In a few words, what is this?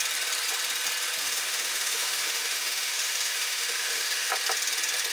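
rolling pin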